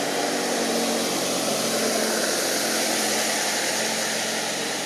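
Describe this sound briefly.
An aircraft passing over.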